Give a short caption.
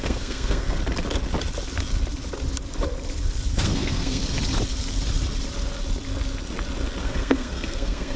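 Wind buffeting the microphone in a steady low rumble, with scattered clicks and knocks over it.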